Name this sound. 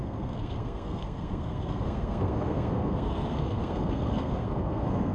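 wind noise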